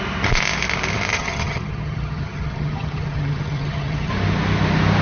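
Stick-welding arc crackling as an electrode tacks a steel flat bar. The arc is struck with a sharp snap about half a second in and burns for about a second. Afterwards a low steady hum carries on and grows slightly louder near the end.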